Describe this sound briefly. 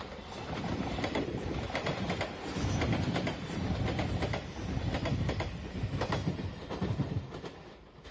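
Five-car Shiokaze limited express electric train passing at speed over a level crossing, its wheels clacking rapidly over the rail joints.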